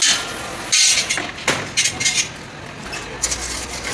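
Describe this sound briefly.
Irregular hammer blows and metallic clanks on the rusted steel deck plates of an old Bedford truck's cargo bed as they are hammered and pried loose from the wooden bearers.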